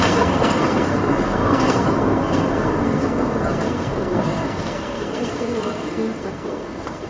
San Michele Church, Pavia, Italy - 03 - October, Monday 6pm, 20C, local people passing by
Warm evening, local people passing by, bikes, cars, a couple standing and watching the church facade